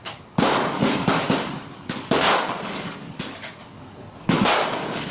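Rifle shots on an outdoor range: three loud cracks roughly two seconds apart, each with a long echoing tail, with several fainter cracks in between.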